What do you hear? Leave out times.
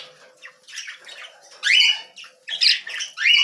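Budgerigars chattering and squawking: an almost unbroken run of short chirps and warbles.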